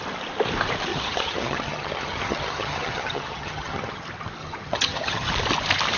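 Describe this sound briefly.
Shallow water sloshing over a pebble shoreline as a hooked salmon thrashes in the shallows.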